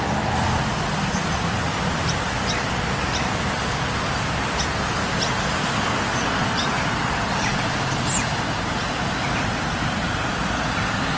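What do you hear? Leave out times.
Steady background hum of distant road traffic, with faint, short high bird chirps scattered through it.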